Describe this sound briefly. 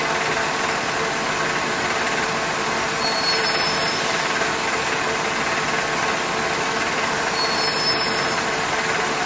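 Hattersley warping machine in a textile mill running steadily: an even mechanical clatter and hiss with a constant whine.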